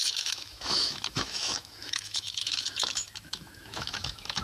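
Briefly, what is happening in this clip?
Footsteps crunching over rough ground, mixed with irregular clicks and rustling from handling the phone while walking.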